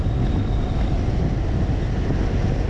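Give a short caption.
Steady wind rush buffeting the microphone of a GoPro suction-cupped to the windscreen of a moving BMW C 400 X scooter, with no rise or fall in level.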